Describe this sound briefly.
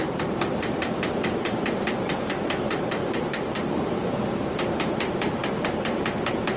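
Opened-up laminator running.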